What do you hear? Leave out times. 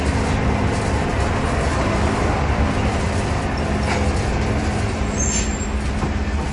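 A 2006 NABI 40-LFW transit bus heard from inside, its Cummins Westport C Gas Plus CNG engine and Allison B400R automatic transmission running as it drives, with a steady low rumble.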